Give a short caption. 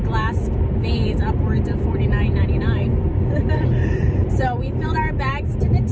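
Steady low drone of a car's engine and road noise inside the moving cabin, with people talking over it.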